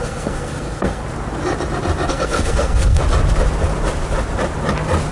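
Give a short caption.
Wooden bread peel sliding and scraping against the brick mouth and floor of a wood-fired oven as a round loaf of dough is slid in.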